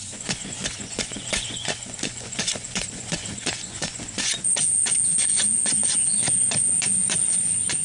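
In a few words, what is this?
hoe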